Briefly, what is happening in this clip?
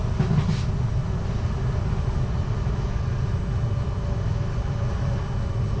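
Z 20500 double-deck electric commuter train running at speed, heard from the cab: a steady low rumble of wheels on track, a faint whine that slowly shifts in pitch, and several sharp clicks scattered through.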